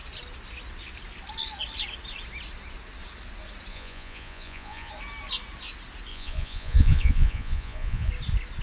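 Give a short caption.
Outdoor ambience of songbirds chirping and twittering.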